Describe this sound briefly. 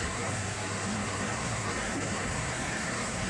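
MTWBS1300R-R wide-belt sanding machine running steadily with its conveyor feeding a solid laminated wood board.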